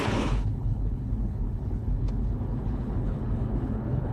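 Low, steady rumble of tyre and wind noise from the all-electric Holden Commodore prototype driving, with no engine note. A hiss at the start cuts off abruptly about half a second in.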